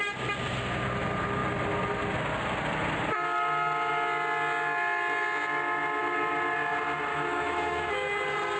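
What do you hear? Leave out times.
Semi-truck air horns blowing long, held blasts as the trucks pass in convoy, several horns of different pitch sounding one after another and overlapping, over the rumble of diesel engines.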